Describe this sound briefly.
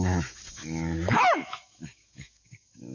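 Old dog, nearly 15, barking while lying on her back.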